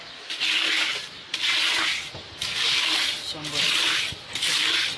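Rhythmic rasping scrape, about one stroke a second, with faint voices underneath.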